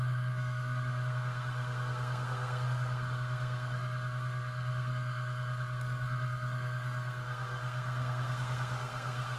Jonavos g., Kaunas, Lithuania - LED signal board hum
A close proximity recording of LED signal board box near an industrial building courtyard entrance. A rhythmic hum sometimes breaks down into a glitchy weird sound and then comes back into an engine-like groove. Traffic passing by can be heard as well. Recorded with ZOOM H5.